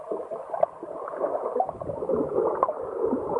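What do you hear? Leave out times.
Muffled underwater gurgling and sloshing picked up by a camera's microphone submerged in shallow sea water, swelling and fading unevenly.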